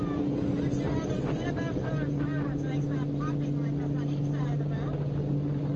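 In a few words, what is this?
motorboat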